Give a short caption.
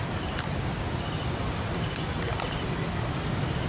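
Outdoor park ambience: a steady low rumble with faint repeated high chirping and a few light clicks.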